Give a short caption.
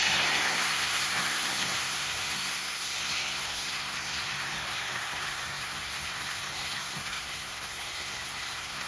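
Thin neer dosa batter hitting a hot oiled tawa and sizzling.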